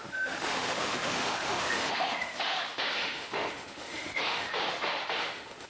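Wooden floor planks clattering and knocking as they are handled and fitted on foam underlay, a dense, rapid run of sharp knocks with short pauses.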